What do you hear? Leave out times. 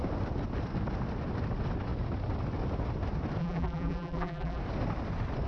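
Steady rush of wind buffeting the camera microphone, mixed with water rushing under a windsurf board planing at about 55 km/h.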